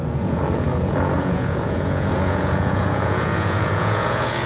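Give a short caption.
Several racing motorcycles running hard together, a loud, continuous engine drone whose pitch shifts a little as they ride.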